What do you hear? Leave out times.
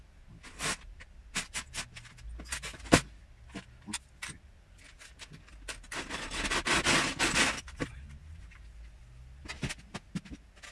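Loose LEGO pieces clicking against each other and against hard plastic tubs as they are sorted and dropped in one by one, in scattered single clicks.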